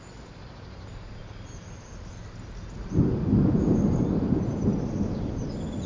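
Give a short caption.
Thunder.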